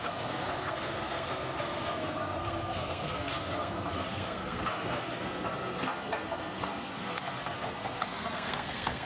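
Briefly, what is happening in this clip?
Melbourne trams running on wet street track: a Z-class tram approaching with a wavering whine and wheels clicking over the rail joints.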